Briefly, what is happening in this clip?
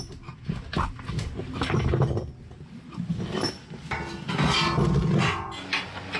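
Repeated metallic clinks, clicks and knocks of hand work: a hydraulic cylinder's pins and fittings being handled as it is fitted as a top link on a tractor's three-point hitch and its hoses connected.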